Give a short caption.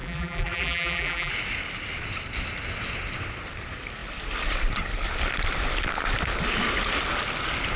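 Breaking surf and whitewater rushing and fizzing right at the microphone, as a bodyboard rides through foam, with sharp splashes hitting several times.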